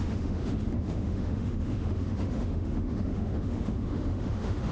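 Strong storm wind buffeting the microphone: a steady, low rumbling noise with small fluctuations.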